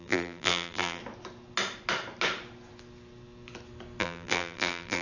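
Hammer striking a screwdriver set against the raised ribs of the threaded plug in a 42MT starter's drive housing, knocking the plug counterclockwise to loosen it. Sharp metal taps come in three short runs, a few taps a second.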